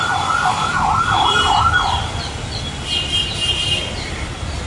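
A siren yelping rapidly up and down, about three swings a second, for the first two seconds over a steady low rumble of traffic, followed by a string of short high chirps.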